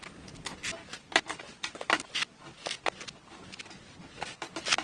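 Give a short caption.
Disposable paper face towels handled and torn off a roll and stacked into a clear acrylic holder: a string of short, irregular paper rustles and rips.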